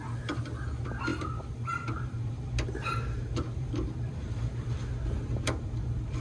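Irregular metallic clicks of a hand wrench working a bolt on a fuel-hose fitting under the truck's frame, over a steady low hum.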